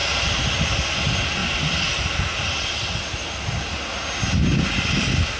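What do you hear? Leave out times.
Electric train, led by an E464 electric locomotive, moving away along the line, a steady distant rumble and hiss that fades as it recedes.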